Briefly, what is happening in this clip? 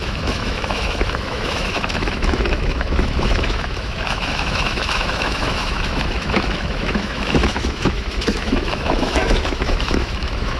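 Mountain bike tyres rolling over a trail thick with dry fallen leaves, a steady rustle and crackle over a low rumble of wind on the microphone.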